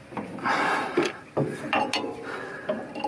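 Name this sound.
wrench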